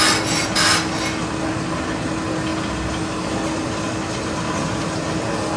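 Steady running noise of a steam engine, with a constant low hum. Two short hissing bursts come within the first second.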